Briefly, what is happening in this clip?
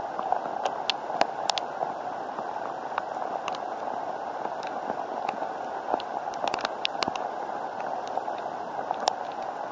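Steady rain falling on open water, a constant hiss, with scattered sharp taps of drops striking close by.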